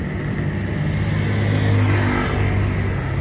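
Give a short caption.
Airbus A320-232's IAE V2500 jet engines at takeoff thrust during the takeoff roll.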